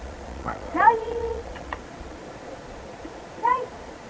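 A cat gives a short meow near the end, rising and falling in pitch. Before it, about a second in, comes the loudest sound: a woman's high, drawn-out call to the cats.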